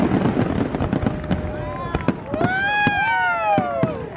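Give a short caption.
Aerial fireworks bursting.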